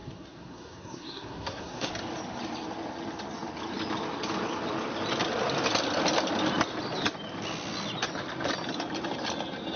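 Battery-electric 7¼-inch gauge ride-on locomotive running on the track: a steady electric-motor hum with clicking and clattering of the wheels on the rails. It grows louder as the loco approaches and is loudest about five and a half to six and a half seconds in, as it passes close by.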